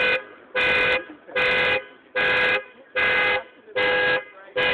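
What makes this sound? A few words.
car alarm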